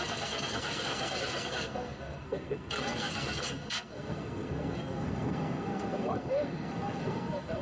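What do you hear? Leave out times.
Indistinct voices.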